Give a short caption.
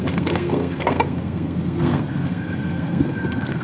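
Gritty concrete chunks crumbling and being mixed by hand in a tub of water.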